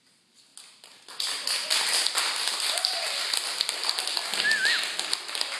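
Small audience applauding, the clapping starting about a second in and tapering off near the end, with a short cheer in the middle.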